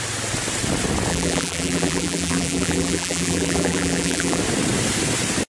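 Wind buffeting the microphone and water rushing and splashing as a scooter rides through a flooded street, over a faint low engine hum. The sound drops out to silence for a moment about five and a half seconds in.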